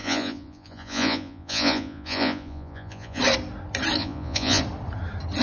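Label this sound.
file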